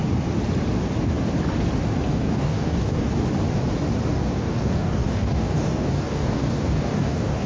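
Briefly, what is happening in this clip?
A big, high-running river rushing: a steady roar of water that does not let up.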